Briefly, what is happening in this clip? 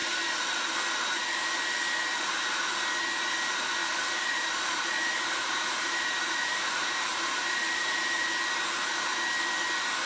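Handheld hair dryer running steadily with a high whine, heat-setting freshly screen-printed ink on a placemat.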